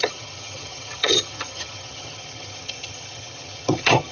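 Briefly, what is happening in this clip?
Metal clinks and clicks from hand work at a lathe faceplate: a hex key turning its screws and metal parts tapping together. Irregular light clicks throughout.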